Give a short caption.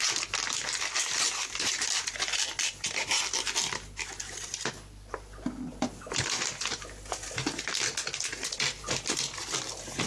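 Rummaging in a plastic storage bin of dog treats: plastic treat packets crinkling, with many sharp clicks and knocks from the bin's lid and latch.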